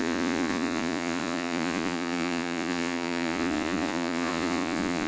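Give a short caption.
eufy RoboVac 11S robot vacuum running across a hard floor: a steady whir from its suction motor and brushes, with one constant low hum under it.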